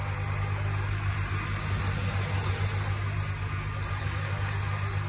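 Electric grinder running steadily with a strong low hum, regrinding a burnt carbide lathe insert by hand.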